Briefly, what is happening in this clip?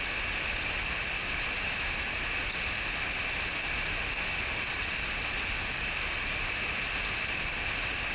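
Small waterfall trickling and dripping off a mossy bank into a shallow rivulet: a faint, steady splashing hiss with scattered tiny drips.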